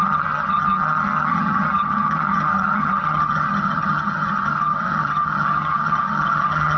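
Class 2000 off-road race car's engine running hard at speed, heard from inside the cockpit, steady and loud with small rises and dips in pitch.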